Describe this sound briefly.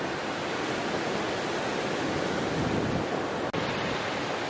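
Ocean surf breaking and washing up onto a sandy beach: a continuous rushing noise that swells and eases with each wave, shifting abruptly a few times.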